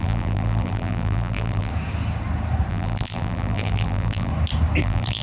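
Benchmade 85 balisong being flipped: light metallic clicks as its titanium handles and latch knock together, a few scattered ones with two close together about halfway, then a quicker run of clicks near the end.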